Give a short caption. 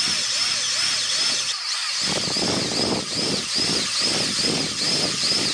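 Electric drill boring through a steel plate: a steady motor whine.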